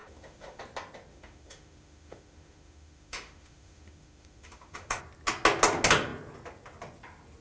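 Phillips screwdriver turning screws into a dryer's metal door alignment tabs: faint scattered clicks, then a denser run of clicking and scraping about five seconds in.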